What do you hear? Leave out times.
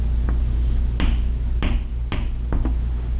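Chalk tapping and scratching on a chalkboard while Arabic script is written by hand: irregular sharp taps and short strokes.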